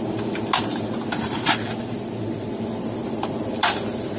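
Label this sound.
clicks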